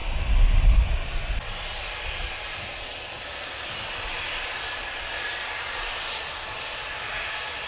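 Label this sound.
jet engine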